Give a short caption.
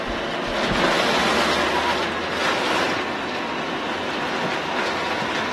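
Built-in blower fan of a Gemmy airblown inflatable running with a steady rush of air and a low hum, the nylon fabric rustling as the figure fills and is lifted upright.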